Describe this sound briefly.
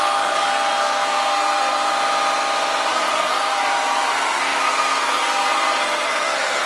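Hydraulic power pack running steadily, driving a Desmi Terminator oil skimmer: a constant machine drone with several steady whining tones and no change in speed.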